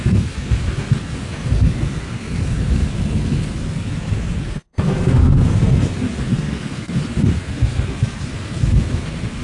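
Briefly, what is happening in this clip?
Heavy rain falling steadily.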